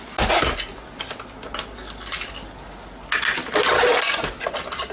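Handling noise from a partly disassembled Sony PMW-EX1 camcorder: clicks, knocks and rattles of its plastic and metal parts as it is picked up and turned over. A sharp knock comes about half a second in, and a busier cluster of knocks and rattles about three seconds in.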